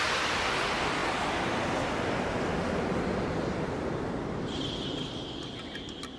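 Steady rush of fast-flowing water, a mountain river or waterfall, slowly fading. A thin, steady high tone comes in about four and a half seconds in.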